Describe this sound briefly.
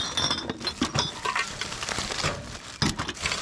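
Empty aluminium drink cans and glass bottles clinking and clattering against each other as a plastic garbage bag of them is handled and shifted in a car boot, with the bag rustling.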